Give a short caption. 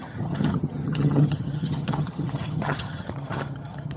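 Footsteps crunching on loose railroad ballast stone, a run of irregular steps.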